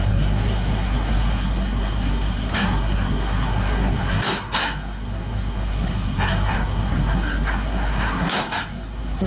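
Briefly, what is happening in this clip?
Doosan DX55 mini excavator's diesel engine running steadily.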